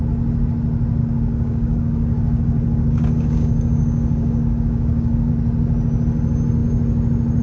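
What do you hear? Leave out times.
Semi truck engine running steadily under way, heard from inside the cab.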